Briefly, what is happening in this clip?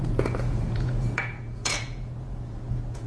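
Hair stacker being tapped on a desk to even up the tips of a bunch of elk hair: one knock.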